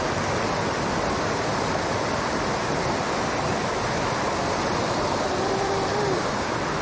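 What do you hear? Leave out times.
Rushing water of a shallow rocky stream spilling over a small cascade of boulders: a steady, loud rush.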